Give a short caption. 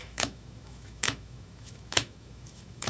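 Chromium baseball trading cards being flipped one by one through a hand-held stack.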